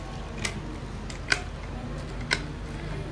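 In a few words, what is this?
magazine loading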